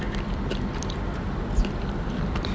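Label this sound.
room tone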